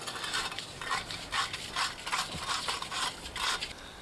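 Camp cooking gear being handled: a portable gas stove and its fuel canister fitted together, giving irregular light metal clicks and clatter, about six over three seconds.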